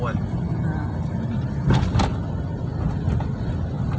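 Steady low rumble of a moving car heard from inside the cabin: engine and tyre road noise. About two seconds in come two brief sharp knocks a fraction of a second apart.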